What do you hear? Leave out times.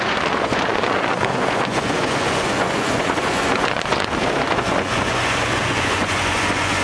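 Wind buffeting the microphone on a moving motorcycle, with the motorcycle's engine running underneath.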